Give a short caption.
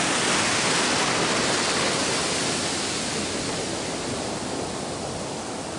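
Ocean surf with wind on the microphone: a loud, steady rush of noise.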